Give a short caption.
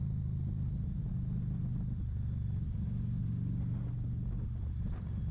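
Harley-Davidson Street 750's V-twin engine pulling away from a stop and accelerating up through the gears.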